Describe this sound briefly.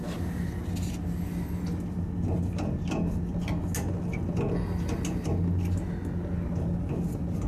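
Small metal clicks and scrapes of tools and a brass oil-tank valve fitting being worked by hand over a jug, with a steady low hum underneath.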